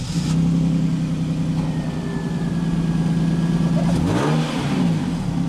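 Toyota Crown's 1JZ 2.5-litre inline-six heard at the exhaust, idling steadily. About four seconds in it is blipped once, the pitch rising and falling, and a second blip starts near the end. Its deep note is one the speaker likens to an old Mercedes 500 V8.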